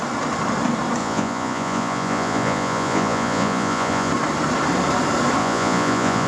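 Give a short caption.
Electric drill driving a Daddy Mill homebrew roller mill, running steadily as it crushes malt for brewing.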